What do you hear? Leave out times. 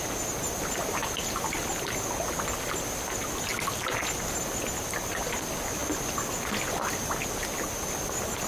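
Night insects trilling in one steady high-pitched drone over light waves lapping and trickling against lava rock.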